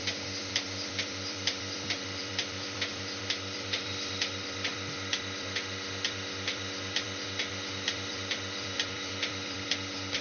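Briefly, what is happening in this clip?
Portable bucket milking machine running: a steady vacuum-pump hum with the pulsator clicking in a regular rhythm as it milks a cow.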